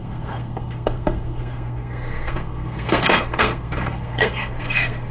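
Scattered light clicks and metallic clinks from hands working on carpeted stairs with stainless steel handrails, with a short cluster of clinks a little past halfway. A steady low hum runs underneath.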